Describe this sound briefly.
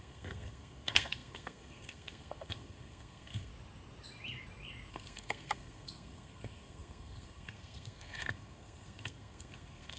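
Split firewood sticks clacking and knocking against each other as they are gathered and stacked into a fire lay, in irregular sharp knocks.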